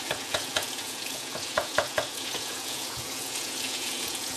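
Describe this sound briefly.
Minced meat frying in oil with onions and tomatoes in a pot.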